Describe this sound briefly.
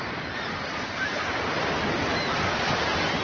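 Sea surf washing steadily onto a beach, with short bird calls scattered over it.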